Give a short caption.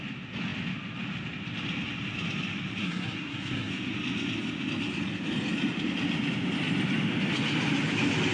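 Pakistan Railways AGE30 diesel locomotive 6009 hauling a passenger train past at speed.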